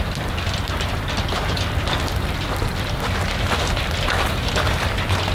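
Outdoor background noise: a steady low rumble under a haze of noise, with scattered faint crackles and ticks.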